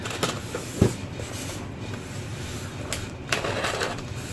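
Small blade cutting packing tape along a cardboard box seam, with scraping and rustling of the cardboard and a sharp knock about a second in.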